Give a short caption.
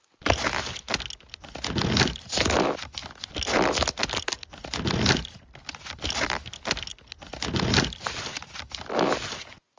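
Dry leaf crunching and crackling in dense, irregular bursts as it is crushed and torn.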